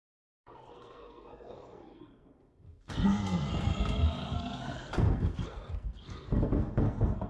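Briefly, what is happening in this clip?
A long, loud, wavering cry.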